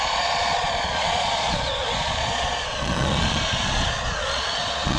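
Steady whine of a radio-controlled model's small electric motor and gearing, with small dips in pitch, over a rough low rumble that swells twice.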